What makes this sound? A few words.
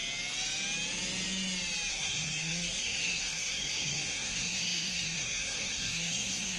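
car polisher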